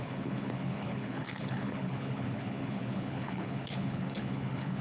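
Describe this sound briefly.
Loose plastic Lego bricks clicking and clattering on a wooden floor as hands sort through and pick up pieces, in scattered, irregular clicks.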